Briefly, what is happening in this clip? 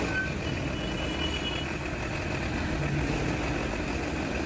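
Flatbed recovery truck's engine running steadily at idle.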